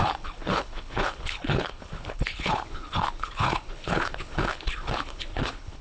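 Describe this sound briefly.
Crushed sweet ice being bitten and chewed close to the microphone.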